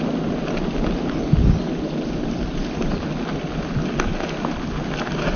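Mountain bike tyres rolling from pavement onto a dirt road: a steady, fairly faint rolling noise with scattered small crackles and ticks of grit under the tyres.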